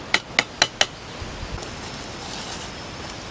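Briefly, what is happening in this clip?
A pestle pounding salt and aromatics into a paste in a coconut-shell bowl.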